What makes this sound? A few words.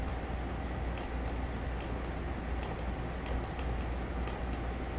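computer mouse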